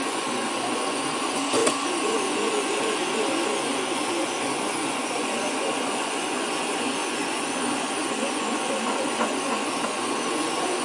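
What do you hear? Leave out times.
DN10x700 delta 3D printer running a print: a steady whirring with the wavering whine of its stepper motors as the effector moves, and an occasional faint click.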